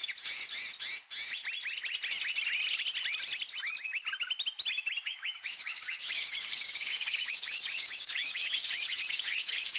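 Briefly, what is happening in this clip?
Bird-luring recording.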